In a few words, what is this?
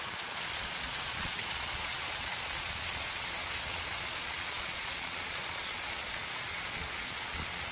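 fountain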